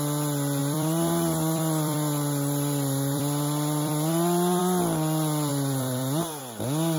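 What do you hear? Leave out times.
Echo CS-590 two-stroke chainsaw cutting into a large log, running at high revs under load.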